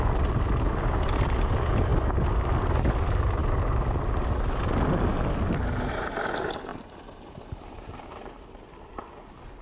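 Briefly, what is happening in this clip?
Wind buffeting the microphone.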